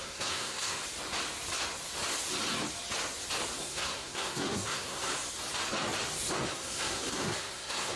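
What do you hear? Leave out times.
Steam locomotive working a heavy train, its exhaust chuffing in loud, uneven beats over a continuous hiss of steam.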